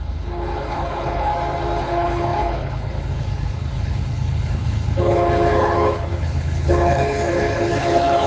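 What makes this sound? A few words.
train horn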